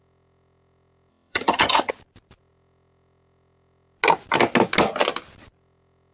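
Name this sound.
building bricks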